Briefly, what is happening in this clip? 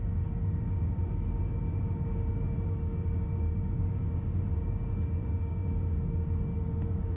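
Steady jet engine and airflow noise heard inside an airliner cabin on final approach: a deep rumble with several steady whining tones from the engines.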